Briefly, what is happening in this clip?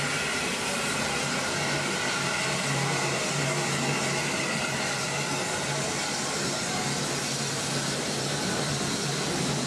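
Steam locomotives running slowly past along the platform, a loud, steady hiss of steam throughout with a low hum beneath it.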